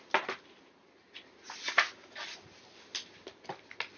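Pages of a large picture book being turned and handled: a run of short paper rustles and flaps, loudest near the start and again about two seconds in.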